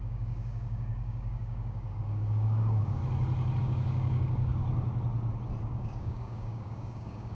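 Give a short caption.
V8 engine of a 1964 Pontiac GTO convertible running under way, heard from the open cabin.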